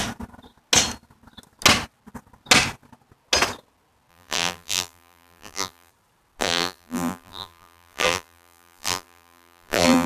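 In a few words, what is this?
wooden pole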